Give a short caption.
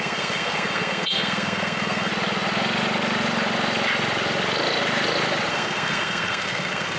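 A vehicle engine runs steadily at low speed.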